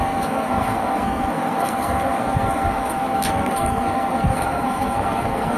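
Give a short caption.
Steady machine-like hum holding a few fixed tones, with faint chewing and mouth clicks from a person eating rice and fish by hand.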